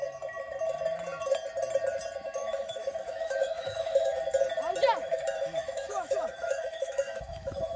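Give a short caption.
Bells on a flock of sheep ringing steadily.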